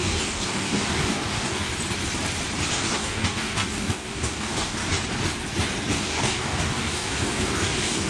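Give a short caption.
Open-top coal hopper cars of a slow freight train rolling past on steel rails: a steady rumble and rattle of wheels and car bodies.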